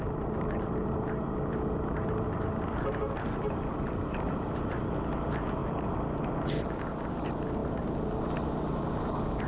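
Road noise of a vehicle driving through heavy rain: a steady low rumble with the hiss of tyres on the wet road, and frequent short ticks of raindrops striking.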